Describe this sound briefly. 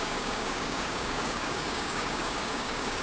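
Steady rainfall: an even, unbroken hiss of rain with faint scattered drop sounds, holding the same level throughout.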